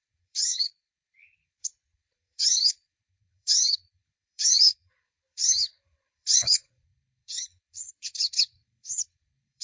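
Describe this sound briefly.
Male olive-backed sunbird chirping.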